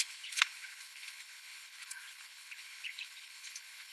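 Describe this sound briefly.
Rustling and clicking from a handmade wooden sling bird trap and its leafy branch being handled.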